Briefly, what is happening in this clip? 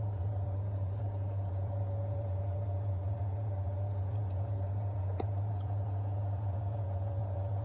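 Washing machine running.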